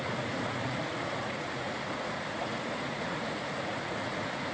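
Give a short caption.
Chalakudy River water rushing steadily over rocky rapids, a constant wash with no breaks.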